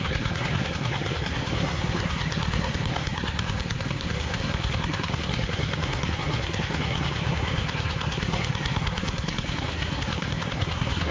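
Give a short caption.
A small switch clicks.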